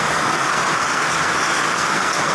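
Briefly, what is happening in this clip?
Heavy rain pouring steadily.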